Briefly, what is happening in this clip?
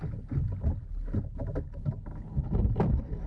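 A single scull being rowed.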